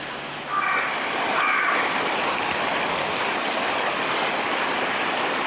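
Steady rushing noise of a small river's flowing water, stepping up just under half a second in, with two brief higher-pitched sounds about a half and one and a half seconds in.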